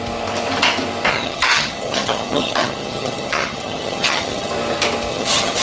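Stainless steel lid of a Grainfather conical fermenter being seated and secured: a series of irregular sharp metallic clicks and knocks. Under them runs a steady hum from the cooling unit that is still chilling the wort.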